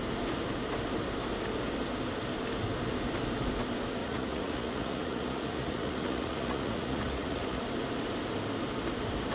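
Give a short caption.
Steady rumble of a car driving on a slushy, snow-covered road, heard from inside the cabin.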